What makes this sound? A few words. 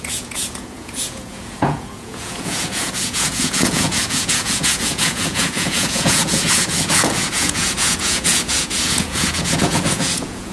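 sponge rubbing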